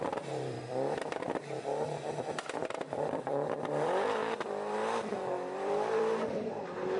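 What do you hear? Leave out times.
Seat Leon Cupra R's tuned turbocharged 1.8-litre four-cylinder held on launch control.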